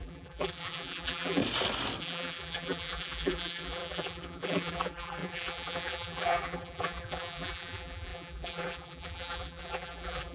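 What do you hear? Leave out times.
Velcro One Wrap hook-and-loop straps ripping open and being pressed shut in repeated rasping stretches as a rifle is strapped to a rigid MOLLE panel.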